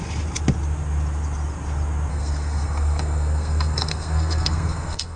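A few sharp clicks and knocks from hands working the clamp and tilt controls on a Yamaha 6 hp outboard's transom bracket, the loudest near the end, over a steady low rumble.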